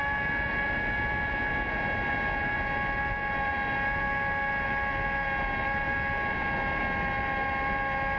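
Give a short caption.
Electric motor and propeller of a Hobbyking Bixler RC plane in flight, heard from a camera on its nose: a steady whine with wind rushing over the camera.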